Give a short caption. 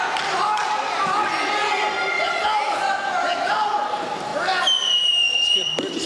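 Spectators and coaches shouting over a high school wrestling bout.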